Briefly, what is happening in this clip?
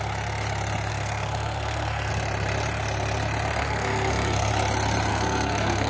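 Mahindra 585 DI tractor's four-cylinder diesel engine running steadily under load as it pulls a seed drill, growing gradually louder as it approaches.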